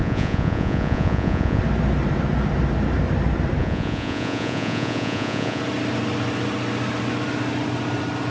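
Steady machinery noise of a ship's engine room. About four seconds in the deep rumble drops away, leaving a steadier hum.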